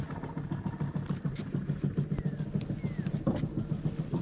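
A small engine running steadily with a fast, even pulse. Two short, high, falling chirps come about halfway through.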